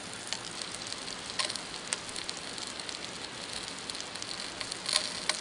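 Whole brook trout frying in butter in a small pan on a camp stove: a steady sizzle with a few scattered pops and crackles.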